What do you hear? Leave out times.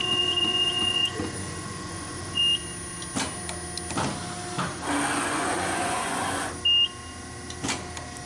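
Strippit Super 750 SG 44-ton hydraulic punch fabricator running a CNC program: a steady hydraulic hum under a series of sharp punching knocks, with four stretches of rushing noise.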